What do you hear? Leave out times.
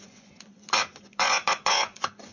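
Plastic parts of a BRG MK-21 cassette recorder clicking and scraping as a piece of its casing is worked loose and lifted off by hand.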